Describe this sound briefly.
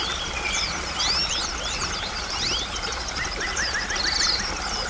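A dense chorus of small songbirds chirping and trilling continuously.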